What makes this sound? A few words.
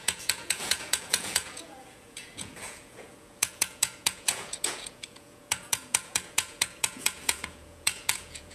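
screwdriver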